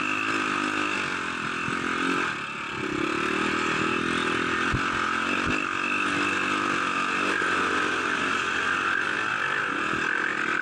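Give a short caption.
Off-road motorcycle engine running under load on a rough dirt trail, its pitch rising and falling as the throttle opens and closes, with a few sharp knocks from the bike over bumps. The engine drops back briefly.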